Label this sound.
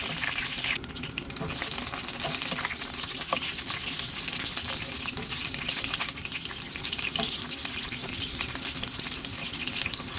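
frying food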